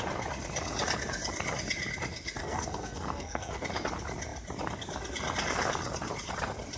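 Passenger train running at speed, heard from an open coach doorway: a steady rush of noise with wheels and coach fittings clattering and rattling irregularly throughout.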